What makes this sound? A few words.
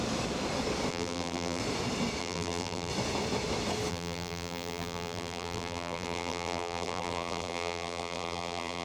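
freight train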